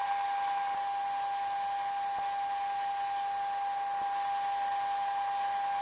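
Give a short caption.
Metal lathe running while a cutter turns down a thin aluminium bar.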